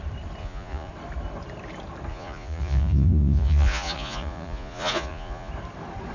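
Raw octopus dropped by hand into a large aluminium pot: a low rumble of handling, then wet slaps and clatters against the metal about three and a half and four and a half seconds in.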